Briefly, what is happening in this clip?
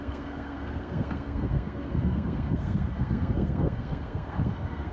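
A diesel multiple unit train (Class 150 coupled with a Class 156) pulling away from the platform close by. Its engines and wheels make a steady low rumble that grows a little louder as the carriages roll past.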